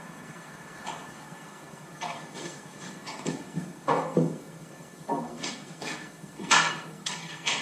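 Irregular metal clanks and knocks from a Kubota LA534 front-end loader being worked onto the B2650 tractor's mounting frame, about a dozen over several seconds, the loudest near the end.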